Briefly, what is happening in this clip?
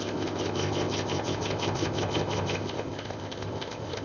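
Domestic sewing machine stitching a quilt in ruler-work quilting.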